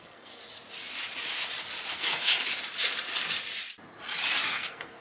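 Soft paper-towel rustling as a piece of raw yellowtail collar is patted dry, coming in a few separate bursts: a long stretch, then two short ones near the end.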